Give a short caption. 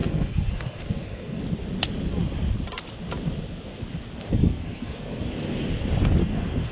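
Wind buffeting the microphone outdoors as a low, uneven rumble, with a few scattered faint clicks and knocks.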